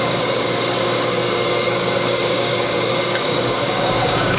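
Shop vacuum running with a steady whooshing hum, used for dust collection at a benchtop band saw.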